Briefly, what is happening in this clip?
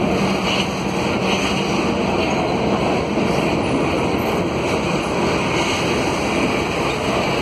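Freight train of grain hopper wagons rolling slowly past on the rails, a steady rumble of wheels and running gear.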